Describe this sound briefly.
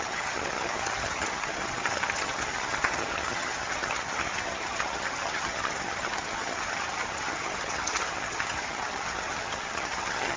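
Steady rain falling, an even hiss with scattered faint ticks of drops.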